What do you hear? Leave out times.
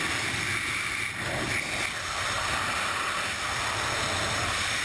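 Steady, loud rush of freefall wind buffeting a helmet-mounted action camera's microphone.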